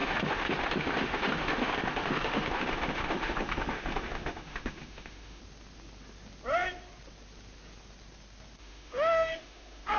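Audience applauding for about five seconds, the clapping dying away. Later, a man's voice calls out three times in long, drawn-out shouts.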